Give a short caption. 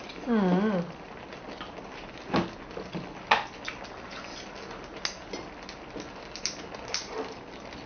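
Chopsticks and tongs clicking and tapping against bowls and a hotpot pan, in scattered light knocks.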